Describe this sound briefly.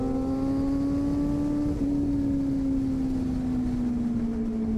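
Motorcycle engine running at road speed, its note climbing, easing off and climbing again as the throttle is worked, under a heavy rush of wind noise.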